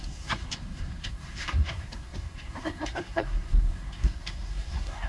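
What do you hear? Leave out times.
A chick pecking at crumbles in a feed bowl, a scatter of light ticks.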